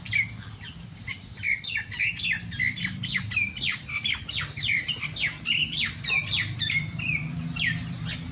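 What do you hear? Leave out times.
Small birds chirping over and over, with occasional clicks and scrapes of a metal spoon against a steel wok as thick cooked jaggery is scraped out.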